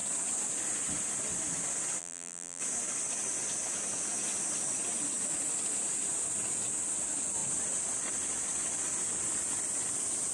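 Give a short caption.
Steady, high-pitched buzzing of a cicada chorus, rising and falling slightly in strength, over a low background hum.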